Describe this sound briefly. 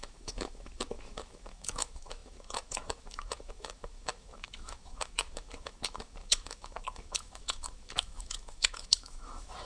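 Close-miked biting and chewing of chocolate-coated ice cream bars: the hard chocolate shell cracks and crunches in many sharp snaps.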